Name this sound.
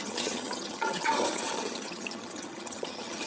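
cooking pot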